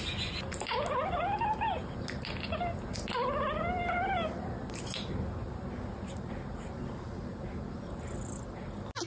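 Domestic cat chirping and chattering: two warbling bouts, one about half a second in and a longer one around three seconds in, then only a few faint clicks.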